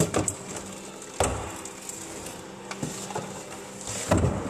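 Pressurised fuel spraying from a just-disconnected fuel line at the fuel filter of a 2004 Ford F-150, a faint hiss under a low steady hum. Several sharp clicks and knocks stand out: a quick cluster right at the start, single ones about one and a half and three seconds in, and another near the end.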